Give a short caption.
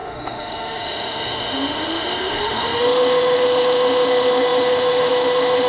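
Bridgeport milling machine's three-phase motor, run from a VFD, starting up.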